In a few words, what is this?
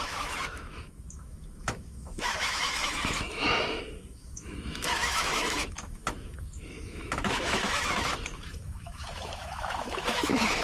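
breathing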